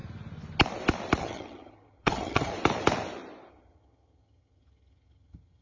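Seven handgun shots outdoors, three quick ones about half a second in and then four more about a second later, each trailing off in echo.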